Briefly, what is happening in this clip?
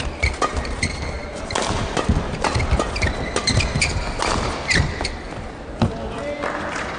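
A badminton rally.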